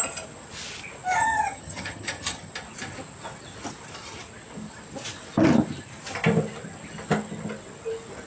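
Scattered clicks and knocks of parts and tools being handled while a small water-pump engine is reassembled, with one loud knock a little past halfway. A short bird call comes about a second in.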